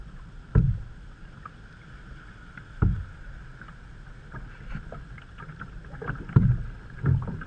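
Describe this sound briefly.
Canoe being paddled down a swollen creek: paddle strokes splashing and water rushing along the hull.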